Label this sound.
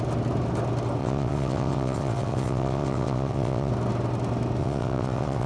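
vacuum pump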